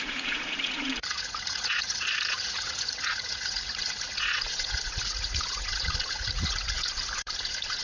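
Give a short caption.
Water trickling in a garden pond.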